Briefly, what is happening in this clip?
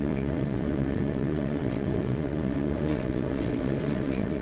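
Steady low rumble inside the cabin of an Airbus A350-900 taxiing, with scattered light clicks and rattles.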